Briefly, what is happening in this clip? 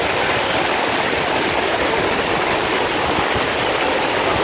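Rain falling steadily onto the pool and paving, an even hiss that holds constant throughout.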